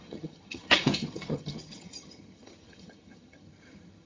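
A dog and a young cat play-fighting on carpet: a sharp thump about a second in, then about a second and a half of scuffling and small animal noises before it goes quiet.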